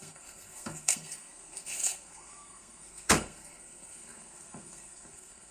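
Butcher's knife and a raw chicken knocking against a stainless steel table while the bird is cut up and deboned: a couple of light knocks about half a second in, and one sharp, loud knock about three seconds in.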